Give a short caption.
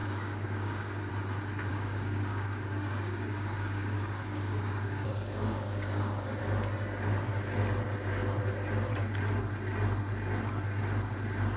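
Hotpoint WMA30 front-loading washing machine running.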